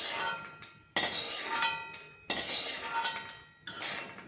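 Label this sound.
spatula on pan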